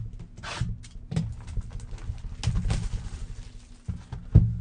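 Cardboard trading-card hobby box being opened and handled: irregular rustling, scraping and light knocks of the box and its wrapping. The loudest is a thump about four and a half seconds in.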